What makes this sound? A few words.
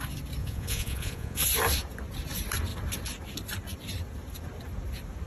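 paper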